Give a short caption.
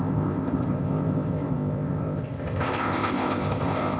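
Loud recorded soundtrack accompanying a mime skit.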